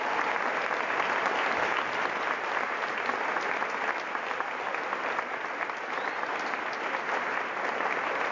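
Audience applauding: dense, steady clapping from a large crowd that cuts off suddenly near the end.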